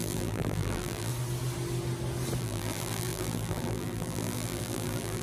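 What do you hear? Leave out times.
Motorboat under way at speed: a steady engine hum under loud rushing water and spray along the hull, with wind buffeting the microphone.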